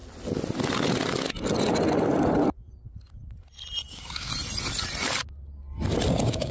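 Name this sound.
scraping objects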